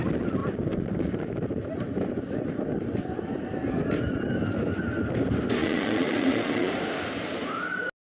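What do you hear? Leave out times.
Arrow Dynamics mine train roller coaster running on its track, with a loud, steady rumble from the train's wheels and riders whooping now and then.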